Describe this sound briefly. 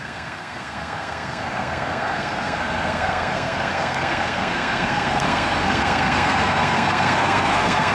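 Red Uerdingen diesel railbus approaching and passing close by.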